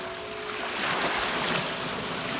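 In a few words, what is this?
singing bowl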